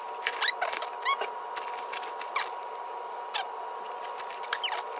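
Short squeaks and scratchy clicks of padded fabric divider panels being pushed and fitted into a disc golf cart's compartment, over a faint steady hum.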